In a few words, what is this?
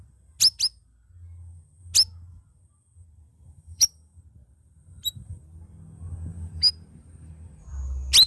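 songbird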